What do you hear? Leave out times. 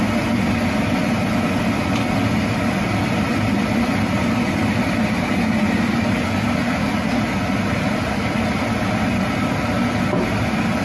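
Steady mechanical hum with a light hiss in a kitchen while a vegetable and chicken-liver stir-fry cooks on the stove.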